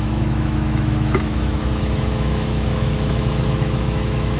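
A small engine running steadily with an even hum, with a couple of faint clicks over it.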